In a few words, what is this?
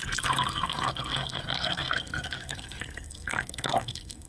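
pouring liquid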